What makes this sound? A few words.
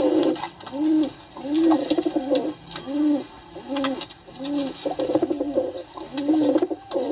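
pigeon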